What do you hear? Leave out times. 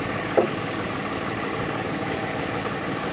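1998 Chevrolet Malibu's engine running at a steady idle.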